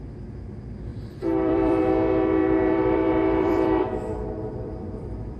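Locomotive air horn of an approaching CSX freight train sounding one long blast of about two and a half seconds, a steady chord of several notes, over a steady low rumble.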